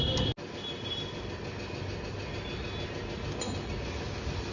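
Steady low background rumble, louder and with a high steady whine for the first half-second. It breaks off in a brief drop-out at the edit, then carries on more quietly.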